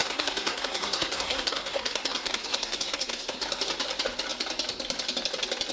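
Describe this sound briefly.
Wire whisk beating egg in a stainless steel bowl: a fast, steady run of metallic clicks and scrapes against the bowl.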